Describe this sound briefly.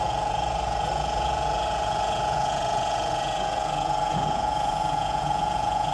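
A steady mechanical hum with one constant, unchanging tone and a low rumble beneath it.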